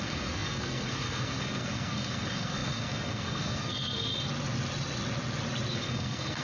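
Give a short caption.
Battered banana pieces deep-frying in a large wok of oil, a steady sizzle over a steady low rumble.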